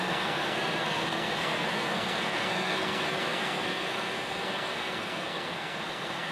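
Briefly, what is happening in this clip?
Hoover Ranger Senior dirty-fan upright vacuum cleaner switched on.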